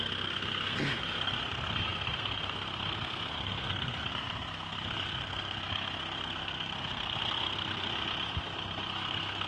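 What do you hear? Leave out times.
Two diesel tractors, a Kubota MU 5502 and a Mahindra Yuvo 585, both 4WD, running under load together as the Kubota tows the bogged Mahindra out of deep mud on a chain. The engine noise is steady, with a constant high whine over it and a couple of brief knocks.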